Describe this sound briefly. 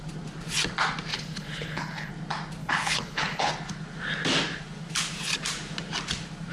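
Old Pokémon trading cards handled one by one: irregular soft slides and light flicks of card stock as each card is pulled off the stack and laid down, over a faint steady low hum.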